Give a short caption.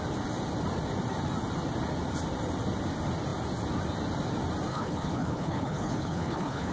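Steady, even background noise, strongest in the low range, holding at one level with no distinct events.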